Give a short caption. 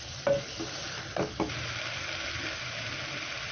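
Shredded cabbage and carrots frying in a metal pot, a faint steady sizzle.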